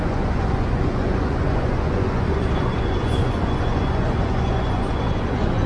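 Steady road traffic noise on a busy city street, an even rumble of passing vehicles, with a faint thin high tone coming in about halfway through.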